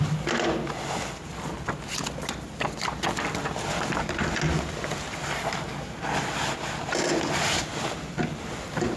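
Irregular handling noise: rustling paper and a string of sharp clicks and taps as a paper hotel key-card folder is handled close to the microphone.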